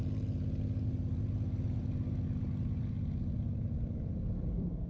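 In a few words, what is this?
aircraft engine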